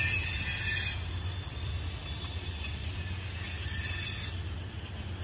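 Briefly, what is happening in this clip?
Freight cars loaded with steel coils rolling past: a steady low rumble of wheels on rail.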